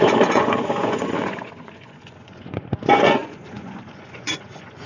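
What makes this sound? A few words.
stirring pan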